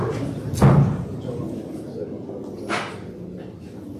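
Indistinct voices in a room, with a sharp thump about a second in and a smaller knock near three seconds.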